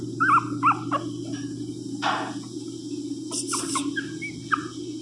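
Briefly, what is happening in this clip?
A newborn miniature pinscher puppy whimpering.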